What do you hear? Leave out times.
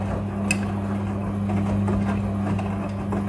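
Front-loading washing machine in its wash tumble: the drum motor hums steadily while the wet clothes churn and slosh in the drum, with occasional light clicks.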